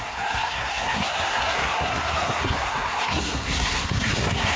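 Small waves washing over the shallows of a sandy beach, with wind rumbling on the microphone.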